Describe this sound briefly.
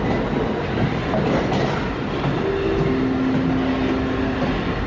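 R46 subway cars departing a station, wheels clacking over rail joints with a steady rumble that grows slightly fainter as the train pulls away.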